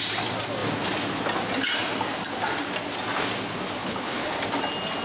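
Net bag packing machine running on a packing floor: a steady mechanical noise and low hum, with irregular clicks and clacks as produce drops into the mesh bags and the bags are clipped shut.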